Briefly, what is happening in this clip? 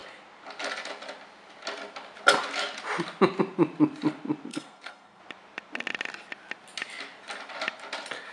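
Plastic clicking and clattering of a CD-ROM drive's open tray as a kitten paws and bats at it, shifting the drive.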